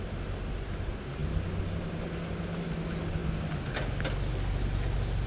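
A motor vehicle's engine hum, a low steady drone that steps down slightly in pitch as it passes, over a steady hiss of wind and traffic noise. It cuts off abruptly near the end.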